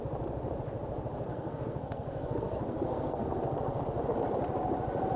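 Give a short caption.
Suzuki Gixxer SF 155's single-cylinder engine running steadily while the motorcycle rides over a rough, stony off-road track, with continuous rattling and a few sharp knocks from the bike bouncing over the surface.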